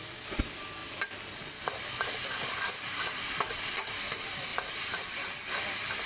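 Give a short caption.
Kuey teow noodles frying with a steady sizzle in a large steel wok over a gas burner, while a long-handled metal spatula scrapes and clinks against the wok.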